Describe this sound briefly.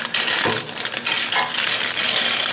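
Dragonfly wings rustling: a crackle of dense, irregular little clicks.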